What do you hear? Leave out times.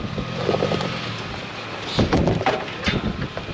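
A vehicle driving on a rough dirt road.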